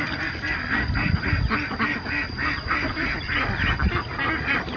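Rapid repeated animal calls, about four a second, like quacking, with a few low rumbles on the microphone about a second in and near four seconds.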